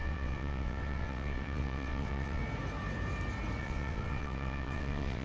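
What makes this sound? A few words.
street traffic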